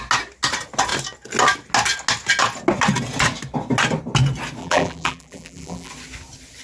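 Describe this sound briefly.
Steel mason's trowel striking hollow ceramic bricks and scraping mortar.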